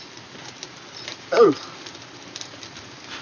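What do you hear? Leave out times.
Open wood fire crackling under fish being roasted, with a steady hiss and scattered small pops.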